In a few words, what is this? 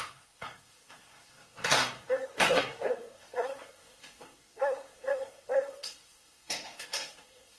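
dog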